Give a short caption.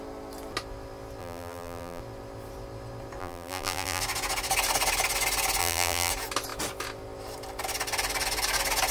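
Hand filing of the wood inside a wooden hand plane's throat.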